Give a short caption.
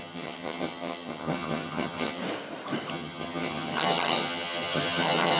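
JR East E127 series electric train passing close by.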